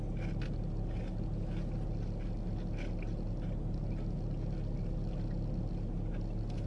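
Steady low hum of a car idling, heard inside the cabin, with a few faint short rustles and chewing sounds.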